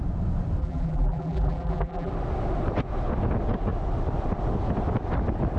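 Road and wind noise from a Jeep Gladiator cruising at highway speed, a steady low rumble. From about one and a half seconds in, wind buffets the microphone in irregular gusts.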